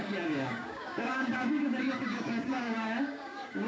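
Hubbub of many voices talking over one another: a seated crowd of children and men chattering among themselves. It eases off briefly near the end.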